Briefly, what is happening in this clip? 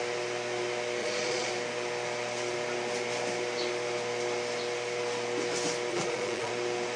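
Steady machine hum, several fixed tones over an even hiss, with a few faint knocks now and then.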